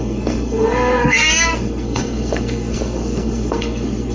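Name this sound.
cat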